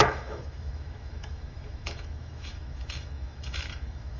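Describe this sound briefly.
Small screwdriver working the screws of a laptop's metal heat sink and fan shroud.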